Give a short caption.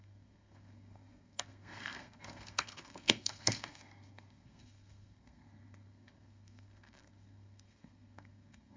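Handling noise from a Samsung Galaxy A12 smartphone and its SIM tray being worked with the ejector pin: small scattered clicks and scrapes.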